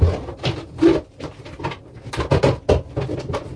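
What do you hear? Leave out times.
Irregular knocks, clicks and rubbing from wood-effect panels of a wall-hung cabinet being handled and its mirror door being fitted.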